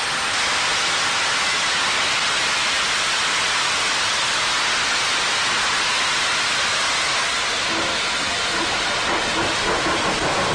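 Steam hissing loudly and steadily from SR Merchant Navy Class steam locomotive 35018.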